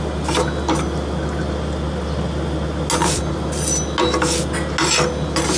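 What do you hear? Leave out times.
Metal slotted spatula clicking and scraping against a skillet while turning flatbread: a few soft scrapes early.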